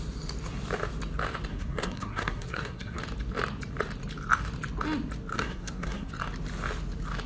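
Close-up chewing of crunchy jellyfish: many crisp crunches at an uneven pace of a few a second.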